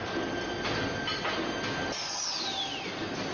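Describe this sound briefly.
Automatic sheet-metal air-duct production line running: galvanized steel sheets clanking and rattling on the conveyors and folding machine, with repeated metallic knocks over a steady machine noise.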